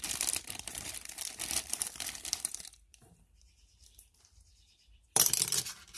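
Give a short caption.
Thin clear plastic bags crinkling and rustling as plastic model-kit runners are unwrapped and handled.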